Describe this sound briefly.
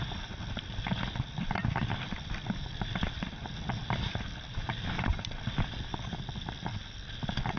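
Mountain bike ridden fast down a dirt forest trail, heard from a camera on the rider: a steady rumble of tyres and wind with frequent irregular knocks and rattles as the bike hits bumps.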